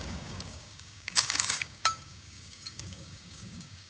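Small hard objects clinking and scraping. A short crunching rasp comes about a second in, then one sharp clink with a brief ring, then a few faint ticks.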